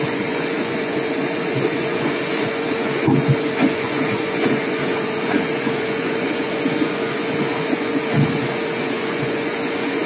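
Steady machine hum and hiss with one constant mid-pitched tone. A sharp knock comes about three seconds in, and a few softer knocks follow later.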